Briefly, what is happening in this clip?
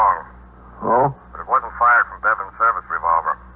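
Dialogue from an old radio drama recording: voices speaking in short phrases, muffled with no treble, over a steady low hum.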